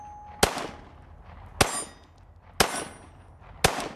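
Four loud pistol shots about a second apart from a PSA 5.7 Rock firing 5.7x28mm rounds, each a sharp crack with a short ringing tail.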